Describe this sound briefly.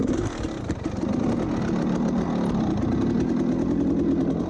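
Dirt bike engine running at low speed, its pitch rising and falling with the throttle as the bike picks its way over rocks.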